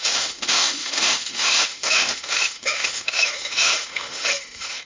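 Mussel shells clinking and scraping in a quick series of short strokes, about three a second, that stops suddenly near the end.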